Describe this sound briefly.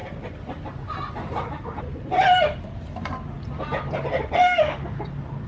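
Farm birds calling.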